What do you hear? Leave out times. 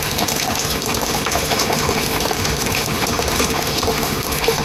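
Water pouring steadily from a bamboo spout into a small pond: a faint, constant trickle.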